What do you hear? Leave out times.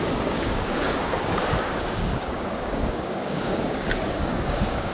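Small waves washing over rocks at the shoreline, with wind buffeting the microphone in uneven gusts.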